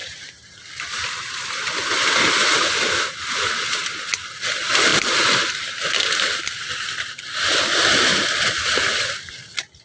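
Leaves and dry bamboo litter rustling in waves as branches are pushed aside and handled, with a few sharp snips of hand pruning shears cutting durian branches.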